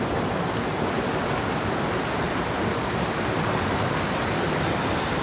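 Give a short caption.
Fast mountain stream rushing steadily over rocks, running high with early-spring water: an even, continuous hiss of water.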